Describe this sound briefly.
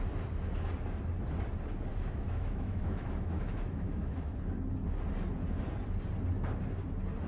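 Passenger train hauled by a steam locomotive, heard from aboard as it rolls along the track: a steady, loud low rumble with irregular clicks and rattles from the wheels and coaches.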